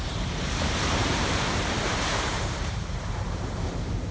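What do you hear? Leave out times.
Small shore waves lapping on a sandy beach.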